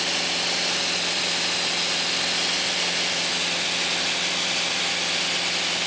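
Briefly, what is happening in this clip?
Pitts Special aerobatic biplane's piston engine and propeller droning steadily overhead.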